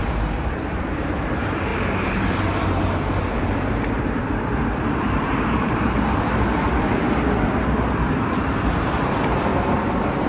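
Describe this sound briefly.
Vehicle traffic passing: a continuous rushing rumble that swells and eases several times as vehicles go by.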